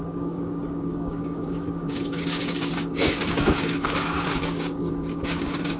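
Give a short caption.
Soft handling sounds of fingers crimping raw pie-crust dough around the rim of a glass pie dish.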